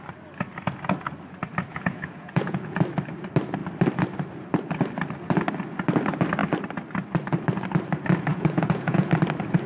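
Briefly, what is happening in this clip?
Aerial fireworks display.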